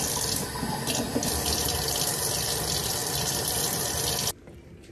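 Kitchen tap running in a steady stream over leaves being rinsed above a stainless steel pan, then shut off suddenly near the end.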